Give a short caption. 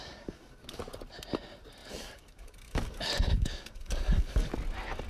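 A Transition Sentinel mountain bike riding over rough slickrock: tyres rolling and knocking on rock, with a steady run of clicks and rattles from the bike.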